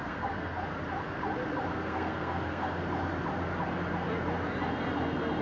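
A siren-type alarm warbling rapidly, dipping in pitch about three times a second, over steady street and crowd noise with a low engine hum.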